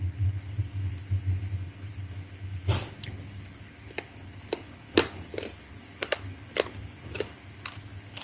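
Marker pen drawing and writing on paper on a desk. A low rubbing for about the first three seconds gives way to a dozen or so light taps and clicks as the strokes are made.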